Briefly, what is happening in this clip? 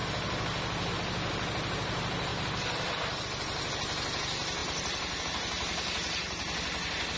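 Engine-driven mobile circular sawmill: the engine runs steadily under load while the circular saw blade rips lengthwise through a log.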